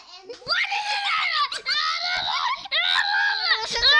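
A young girl screaming loudly in a high pitch, starting about a second in and coming in three long stretches with short breaks.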